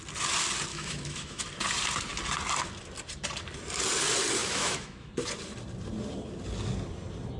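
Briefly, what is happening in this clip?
Plastic bag and packing paper crinkling as a new tractor clutch pressure plate is unwrapped, in several rustling bursts.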